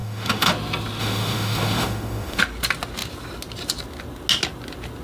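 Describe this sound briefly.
Sharp plastic clicks and taps from handling a CD jewel case and disc.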